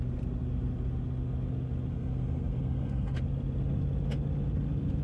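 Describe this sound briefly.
Car engine and tyre noise on an unpaved clay road, heard from inside the vehicle. The engine note dips early.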